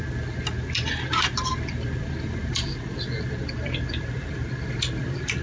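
Knife and fork clinking against a plate while cutting grilled squid: five or so sharp clicks spaced unevenly over several seconds, over a steady low hum.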